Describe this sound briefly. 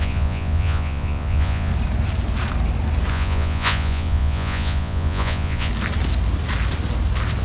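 Footsteps of a person walking along a garden path, irregular steps over a steady low rumble.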